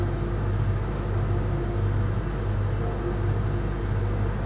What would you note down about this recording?
Part of my daily practice of listening not only outwards, but also inwards, towards my immediate surrondings. This is a room tone take of the sound of my kitchen.